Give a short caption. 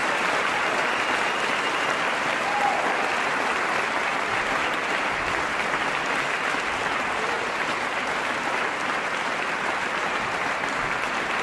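Concert audience applauding.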